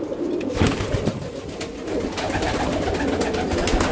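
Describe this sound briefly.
Domestic pigeons cooing over and over in low, warbling coos.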